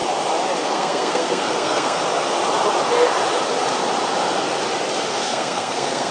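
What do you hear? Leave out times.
Steady outdoor background din, a continuous rushing noise with no clear single source.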